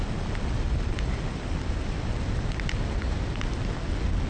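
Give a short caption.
Wind buffeting the microphone in a steady low rush.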